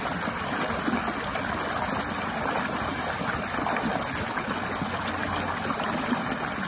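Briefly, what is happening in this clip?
Small shallow stream running steadily over a short cascade into a pool, an even rush of water.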